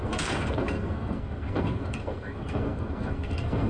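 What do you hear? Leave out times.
Interior running sound of a 183-series electric train's motor car (MoHa 182): steady wheel rumble and hum from the MT54 traction motors.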